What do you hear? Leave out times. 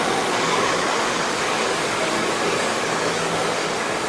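An R68 subway train's cars rolling along the platform, a steady rumble and clatter of wheels on rails.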